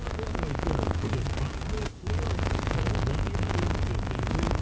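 Steady rumble and hiss of a moving taxi cab heard from inside the cabin, engine and road noise, cutting out for a moment about two seconds in.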